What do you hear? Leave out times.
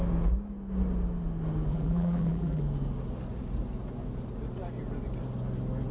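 Toyota Supra A90's turbocharged 3.0-litre inline-six driven hard on track.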